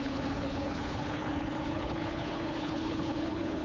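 A custom-built long-range FPV quadcopter's motors and propellers whining steadily in the air, the pitch creeping slowly upward, over a rough low rumble.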